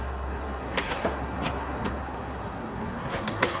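A few faint, sharp clicks and taps of Vespa keys being handled, over a low steady room hum.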